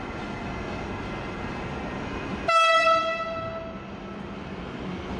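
Steady rumble of a train, with a short, loud single-tone train horn blast about two and a half seconds in.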